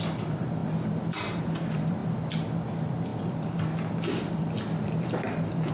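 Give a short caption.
Close-miked eating sounds of a person eating a seafood boil: scattered short wet smacks and clicks as she chews and handles pieces of shrimp and crab with her fingers, over a low steady hum.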